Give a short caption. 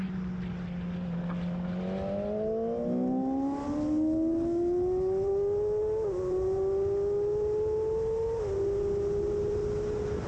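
BMW S1000RR's inline-four engine at racing speed: the engine note falls as the bike slows into a corner.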